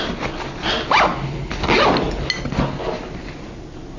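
Two short dog barks, about a second apart, over quiet rustling of the backpack's nylon fabric as it is handled.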